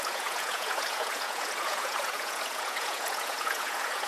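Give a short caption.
Shallow forest stream running steadily over stones.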